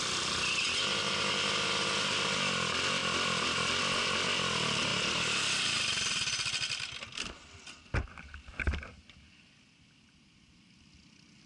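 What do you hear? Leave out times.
Briggs & Stratton LO206 four-stroke single-cylinder kart engine running loud at speed.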